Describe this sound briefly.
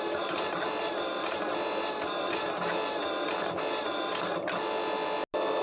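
Hydraulic forging press running steadily, its pump and motor humming with a rapid run of sharp ticks, while it squeezes a hot damascus billet.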